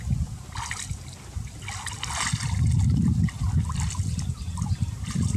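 Pond water sloshing and trickling around a person wading through it, with water running off the hands and a couple of brighter splashes near the middle.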